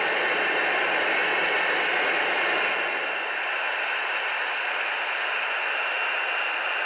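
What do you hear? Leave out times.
Boeing 737-800's CFM56-7B jet engines idling while the aircraft stands on the apron: a steady, loud whine with high tones over a dense rush.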